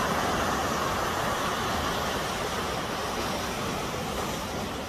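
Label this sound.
ocean waves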